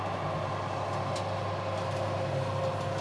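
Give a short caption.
Steady hum of a fan-forced oven running with its door open, with a few light clicks as a springform pan on a ceramic plate is set onto the wire oven rack.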